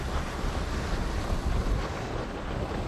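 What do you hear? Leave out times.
Wind buffeting the microphone of a skier moving downhill, a steady low rumble, with the hiss of skis sliding over packed snow.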